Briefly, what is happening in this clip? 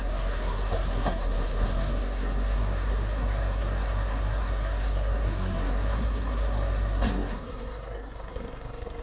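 Diesel engine of a Caterpillar 424B backhoe loader running as the machine drives and loads dirt.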